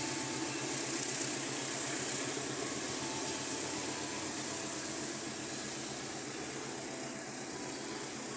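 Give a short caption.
Container-laden freight wagons rolling past on the rails, a steady rumble and hiss of steel wheels on track that slowly gets quieter.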